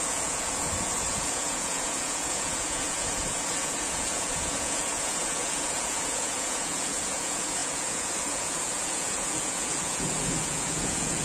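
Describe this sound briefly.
Steady rain during a thunderstorm, an even hiss throughout.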